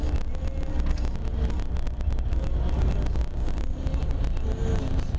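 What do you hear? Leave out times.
Car driving at highway speed, heard from inside the cabin: a steady low rumble of engine and tyre noise.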